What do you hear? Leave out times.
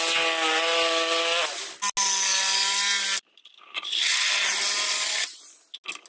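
Reciprocating saw running and cutting through metal pipework on a refrigerated air dryer: a steady motor whine with the rasp of the blade, in several runs with short stops between.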